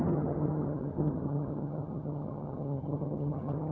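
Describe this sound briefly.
Thunder rolling.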